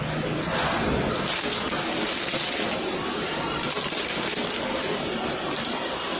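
Makeup brush bristles scratching in quick strokes, applying powder contour. There is a bout of brushing from about a second in to three seconds, and a shorter one around four seconds in.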